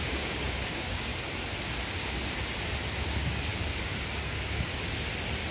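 Steady rushing noise of wind blowing across the microphone, with a low rumble underneath and no distinct events.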